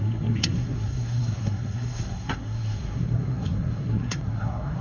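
A steady low rumble with a few sharp, light clicks of chopsticks and a ladle tapping a metal frying pan and bowl while noodles are served and eaten.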